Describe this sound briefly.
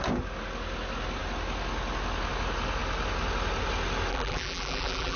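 Duramax 6.6-litre V8 turbo-diesel idling steadily with the hood open.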